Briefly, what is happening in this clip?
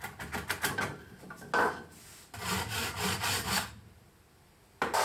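Hand saw cutting through a thick bamboo cane in quick back-and-forth strokes.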